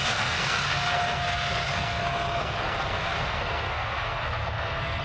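Jet airliner's engines running loud, with a deep rumble under a faint whine that drifts a little in pitch. The highest part of the hiss gradually dulls as the aircraft moves away.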